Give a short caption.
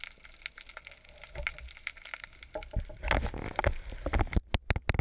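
Underwater noise picked up through a speargun-mounted GoPro's waterproof housing while a speared sea bream is handled on the shaft.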